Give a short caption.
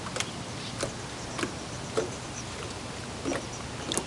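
Water lapping against a small aluminium boat's hull under a steady low rumble.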